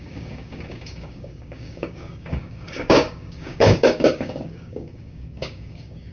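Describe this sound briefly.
Pillows and bedding being picked up, tossed and shuffled on a bed.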